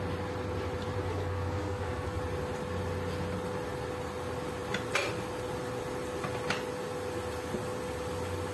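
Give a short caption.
Minced garlic sizzling in hot oil in a nonstick frying pan as it is sautéed, over a steady hum.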